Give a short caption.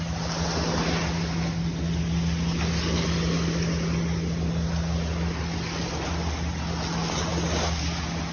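Small waves lapping and washing onto a gravel shore, with wind buffeting the microphone in slow swells, over a steady low mechanical hum.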